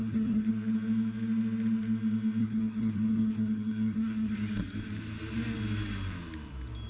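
Drone motors and propellers humming at a steady pitch, then a knock about four and a half seconds in as it touches down on the ground, after which the hum falls in pitch and fades as the motors spin down.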